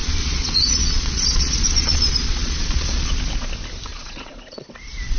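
Steady low rumble of a breeze, with a small bird chirping in a short high twittering run about half a second in. Near the end the ambience fades almost to silence for a moment, then comes back.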